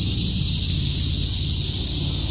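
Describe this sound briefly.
Steady outdoor ambience.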